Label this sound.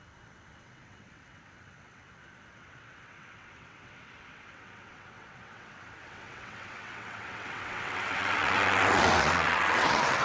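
passing vehicle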